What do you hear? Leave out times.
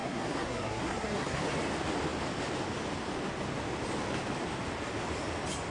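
Air horn of a Norfolk Southern GE Dash 9-44CW diesel locomotive sounding the long, long, short, long grade-crossing signal over the low rumble of its engine.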